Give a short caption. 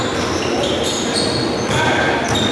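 Basketball game in an echoing gym: sneakers squeaking in short, high chirps on the hardwood floor, with a basketball bouncing now and then.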